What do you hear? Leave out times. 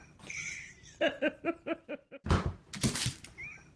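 A small dog moving about on fabric.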